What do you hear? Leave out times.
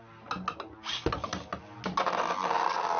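3D-printed beyblades spinning in a plastic Beyblade stadium. A few sharp clicks come first.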